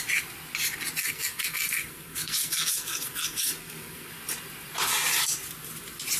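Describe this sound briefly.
Pressed eyeshadow being scraped out of its palette pans with a thin tool: faint scratching in short, irregular strokes.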